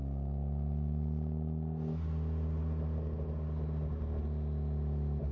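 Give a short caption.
Ford Focus ST's turbocharged four-cylinder through an MBRP cat-back exhaust, heard at the tailpipes. First it accelerates in normal driving, the pitch climbing in each gear and dropping at each shift.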